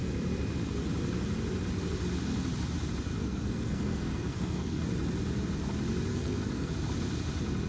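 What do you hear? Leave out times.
Kawasaki KFX 700 quad's V-twin engine running steadily at idle, a low drone.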